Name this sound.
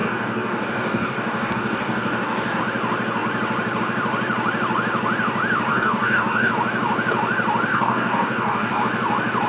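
police siren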